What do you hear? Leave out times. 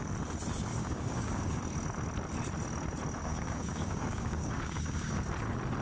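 Steady drone of a moving vehicle's engine and road noise, heard from on board, with a thin, steady high-pitched whine over it.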